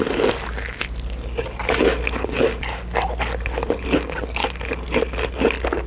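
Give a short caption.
Close-miked biting into and chewing a fried cheese ball.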